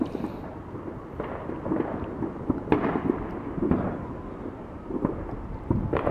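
Neighbourhood Fourth of July fireworks and firecrackers going off out of sight: an irregular series of overlapping bangs and pops over a continuous rumble, the loudest bangs about two and a half seconds in, again a second later, and near the end.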